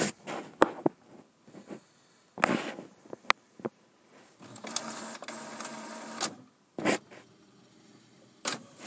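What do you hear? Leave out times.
HP Officejet all-in-one inkjet printer running a copy job: a series of short mechanical clunks and whirs from the paper feed and print carriage.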